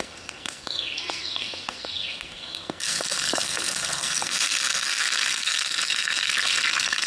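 A few sharp clicks and faint high falling chirps, then about three seconds in, a sudden loud sizzle as liquid hits the hot frying pan; the sizzling crackles on steadily and grows a little louder.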